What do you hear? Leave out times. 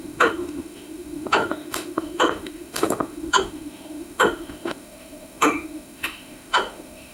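Antique English longcase (grandfather) clock ticking, a regular train of faint, sharp ticks from its escapement.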